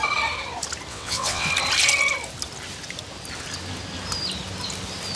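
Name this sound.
chicken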